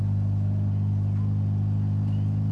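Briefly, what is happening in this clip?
Ferrari F8's twin-turbo V8 running at low speed, with its note rising and falling as it is revved several times.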